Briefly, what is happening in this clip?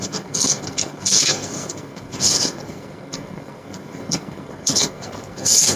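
Thin craft paper being folded and handled by hand: a scattering of short rustles and scrapes.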